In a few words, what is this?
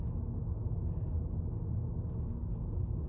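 rumble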